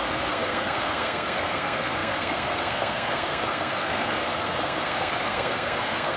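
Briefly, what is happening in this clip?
Small mountain stream cascading down a rocky waterfall.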